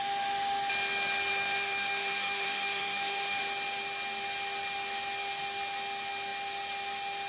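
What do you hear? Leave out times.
CNC router spindle running and cutting through MDF: a steady whine with a high cutting hiss, over the steady run of the Ridgid 16-gallon shop vacuum holding the part down.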